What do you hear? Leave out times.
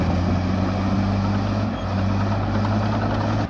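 Komatsu crawler bulldozer's diesel engine running under load as it pushes rocks, its pitch stepping up and down.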